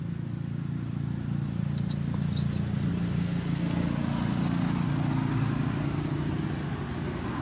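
A vehicle engine running as a steady low hum, with a quick run of high chirps about one and a half to three and a half seconds in.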